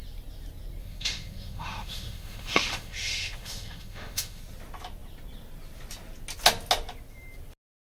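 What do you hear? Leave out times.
Metal hand tools clinking and knocking against the metal parts of a Hecht 746 petrol tiller as it is taken apart: scattered sharp knocks.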